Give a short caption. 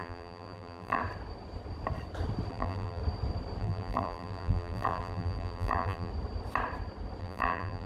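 A kitchen knife slicing garlic cloves thin on a wooden cutting board.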